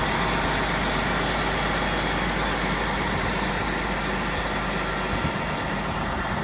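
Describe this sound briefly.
Prevost H3-45 coach's rear-mounted diesel engine idling steadily, growing gradually fainter as it is heard from further toward the front of the coach.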